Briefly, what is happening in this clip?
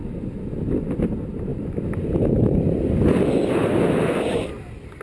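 Wind rushing over the camera's microphone in flight under a paraglider, a low steady rumble.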